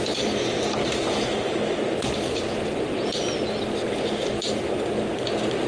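Three faint, short clicks of small plastic parts being handled: fingers working the insulating boots over the spade connectors on a rocker power switch. Underneath is quiet, steady room noise.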